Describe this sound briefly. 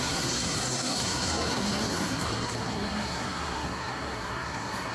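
Street traffic.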